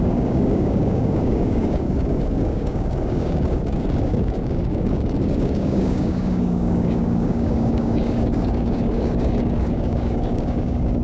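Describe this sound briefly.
Yamaha sport motorcycle engine running at road speed under heavy wind noise on the microphone, its pitch rising and falling as the rider opens and closes the throttle and changes gear.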